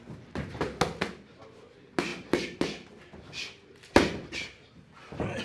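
Boxing gloves striking focus mitts in fast combinations: a flurry of about four punches early on, three more in quick succession, then a single heavier shot, the loudest, about two-thirds of the way in, followed by another couple of hits near the end.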